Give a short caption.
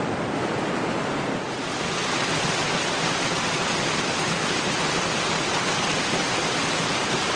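Spring-fed creek rushing down a small waterfall and over rocks: steady splashing and rushing water.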